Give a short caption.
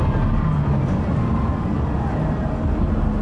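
SKR311, a Shigaraki Kohgen Railway SKR310-series diesel railcar, running along the line: a steady low engine drone with the rumble of the wheels on the track, and faint whines that glide up and down.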